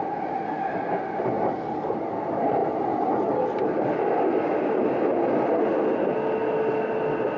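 Running sound of a JR East E233-7000 series electric train, heard from inside motor car MoHa E233-7415: the steady rolling noise of the moving train, with a steady tone coming in about two-thirds of the way through.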